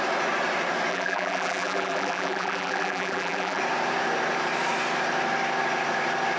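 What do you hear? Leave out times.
Magnetic particle inspection bench for shafts running: a steady machine hum with several steady tones over a hiss.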